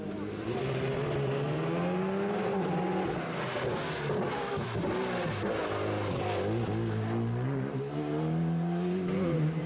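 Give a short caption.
Rally cars, such as an Alpine A110 and a Škoda Fabia, taking bends on a wet tarmac stage one after another: engines revving hard, the pitch stepping up through quick gear changes and dropping as the drivers lift off.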